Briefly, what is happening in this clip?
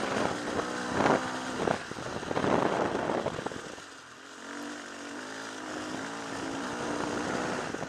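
Off-road motorcycle engine under way on a dirt track, revving up and down, over a steady rush of noise.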